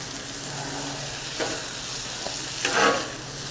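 Sausage slices, peppers and onions sizzling on a hot Cuisinart flat-top griddle while two metal spatulas scrape and toss them: a steady sizzle with a few scrapes, the loudest about two and a half seconds in.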